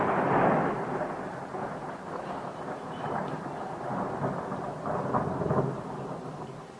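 A thunderclap that breaks suddenly and rolls on in a long rumble, swelling again about five and a half seconds in before fading, over falling rain.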